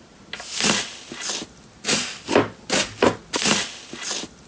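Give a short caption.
Foil-covered slime being pressed and squeezed by hand in a clear bowl: thin metal foil crinkling and crackling along with sticky slime pops, in quick irregular crackles.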